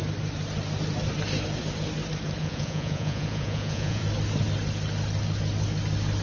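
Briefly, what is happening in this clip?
Land Rover Discovery engine running steadily at low speed as it drives through a flooded ford, growing gradually louder as it approaches.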